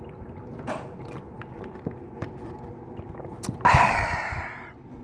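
Drinking water from a plastic bottle, the bottle creaking and clicking in the hand with small gulps, then about four seconds in a loud, breathy 'ahh' exhale after drinking that fades over about a second.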